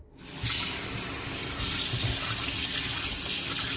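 Kitchen tap turned on about half a second in, then water running steadily into a stainless steel sink as prawns are rinsed under it.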